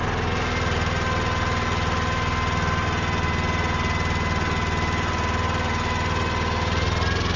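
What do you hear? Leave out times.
Small 12-hp Kubota compact tractor's engine running steadily under load while pulling a three-furrow plough and packer through the soil, a low drone with a faint high whine on top.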